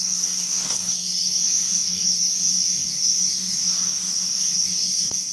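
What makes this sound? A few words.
electrical hum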